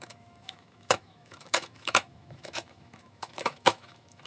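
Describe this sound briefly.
Folding knife slitting packing tape on a cardboard box.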